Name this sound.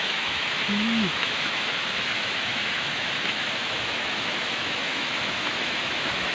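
waterfall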